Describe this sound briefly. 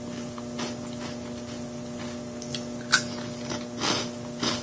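Small rice crackers being bitten and chewed: a scatter of short, crisp crunches.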